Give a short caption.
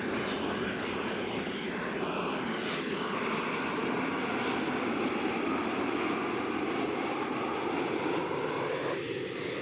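Boeing 737-800 airliner's CFM56 jet engines on final approach, passing close.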